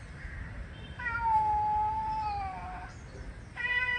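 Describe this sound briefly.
Tomcats in a standoff, yowling.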